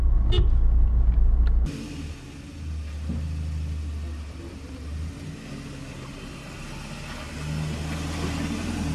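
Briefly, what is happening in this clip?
Steady low rumble of a car's cabin while driving on a dirt road.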